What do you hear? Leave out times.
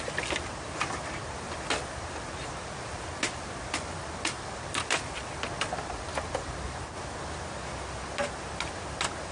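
Pieces of dry bamboo clacking and knocking against each other as they are gathered up and stacked, in irregular sharp clacks.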